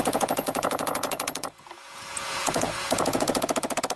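Rapid, even mechanical clicking, more than a dozen clicks a second, like a ratchet mechanism being worked. It comes in two runs with a near-silent pause of about a second in between.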